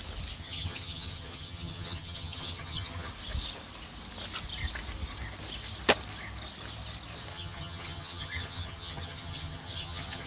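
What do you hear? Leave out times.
Footsteps on asphalt during a walk with two leashed dogs: the dogs' paws and claws and the walker's shoes in an irregular clicking patter over a low handling rumble.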